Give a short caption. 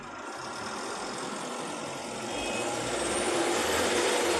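Motor vehicle pulling away and accelerating in city traffic.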